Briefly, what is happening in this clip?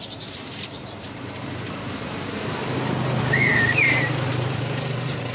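A motor vehicle passing in the street.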